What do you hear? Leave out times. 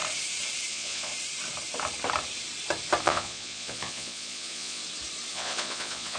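Onion and garlic sizzling steadily in hot butter and oil in a nonstick frying pan, with a utensil clicking and scraping against the pan as it is stirred.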